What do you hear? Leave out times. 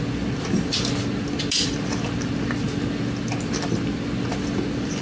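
Dachshund chewing and mouthing a piece of food, with a few faint crunches and clicks.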